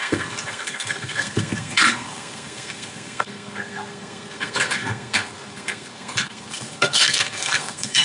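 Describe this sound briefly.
Hand tools and metal hardware clicking and clinking in several dense bursts.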